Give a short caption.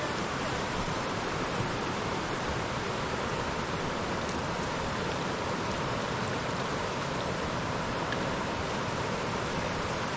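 A big, fast river rushing steadily, with a few brief faint knocks here and there.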